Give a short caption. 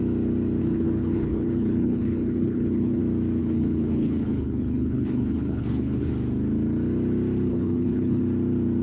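ATV engine running under load, its revs dipping and climbing back several times as the throttle is eased and opened again.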